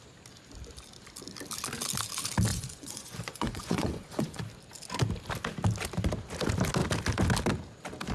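A freshly landed snook flopping on a boat deck: a fast, irregular run of slaps and knocks from its body and tail. It starts about one and a half seconds in and goes on until near the end.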